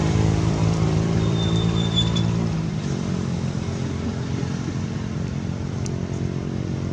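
A motor vehicle engine running steadily, a little quieter from about two and a half seconds in, with a brief high chirp about one and a half seconds in.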